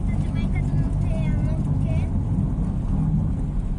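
Car driving along a dirt road, heard from inside the cabin: steady low engine and road rumble.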